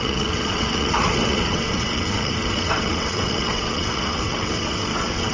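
Chopped-straw baling line machinery running steadily: an even mechanical hum with a high steady whine, and two light knocks, one about half a second in and one near the middle.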